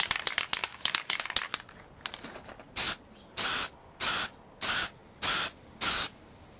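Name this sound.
spray can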